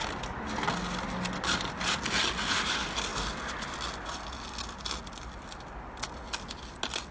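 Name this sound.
food packaging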